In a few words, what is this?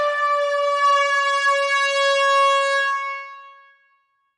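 air horn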